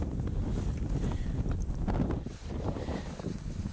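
Wind buffeting the microphone outdoors on open ice: a steady low rumble, with a few light clicks and knocks.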